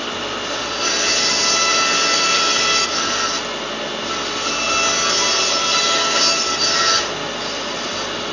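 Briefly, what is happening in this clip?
Bandsaw running with a steady hum while its blade cuts a tight curve through a thick wooden board. The cutting noise comes in four spells as the board is fed into the blade, dropping back to the hum of the running saw in between.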